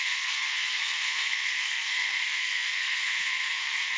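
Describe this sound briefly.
A steady insect chorus: a constant high buzz at an even level, without pauses.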